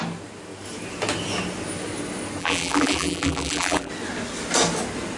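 Kitchen clatter of cookware and utensils: a knock at the start, a quick run of clinks and knocks from about two and a half to four seconds in that stops abruptly, and one more knock near five seconds.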